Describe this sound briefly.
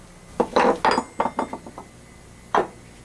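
Metal parts of a Coleman propane stove being handled, clinking against each other and knocking on a wooden bench.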